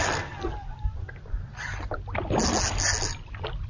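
Hooked redfish splashing and thrashing at the water's surface in two bursts: one at the very start and another a little under three seconds in. Under them runs a steady low rumble of water and wind.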